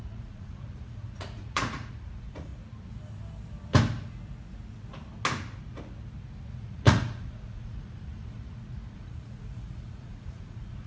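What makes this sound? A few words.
knock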